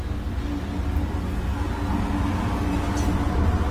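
A steady low rumble with a constant hum, loud and unbroken throughout.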